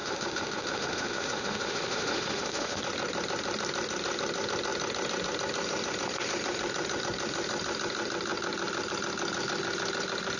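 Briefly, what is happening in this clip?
Homemade Stirling hot-air engine running steadily, heated by an alcohol burner: a fast, even mechanical ticking from its crank, pistons and linkage. A few sharp clicks stand out along the way.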